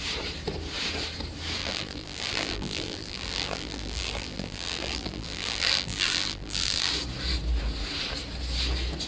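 Hands kneading dough on a floured granite countertop: a rhythmic series of soft rubbing and pushing strokes as the dough is pressed and folded against the stone.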